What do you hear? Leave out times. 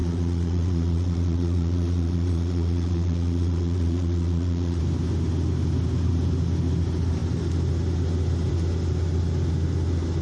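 Steady drone of airliner engines and airflow heard inside the passenger cabin during descent: a strong, unchanging low hum over an even rumble.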